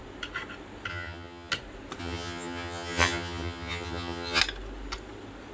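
Scattered light clicks and taps of hands handling a phone and a tablet at a desk, with a low rumble of handling in the middle.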